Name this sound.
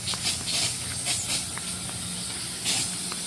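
lawn sprinkler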